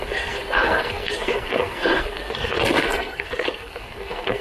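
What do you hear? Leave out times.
Lauf Anywhere gravel bike rolling over a rough grass-and-gravel double-track: tyres rumbling and the bike rattling over bumps, with wind on the camera microphone.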